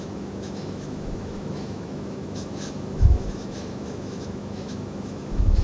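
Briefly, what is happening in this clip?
Felt-tip marker writing on paper in short, faint scratchy strokes over a low steady hum.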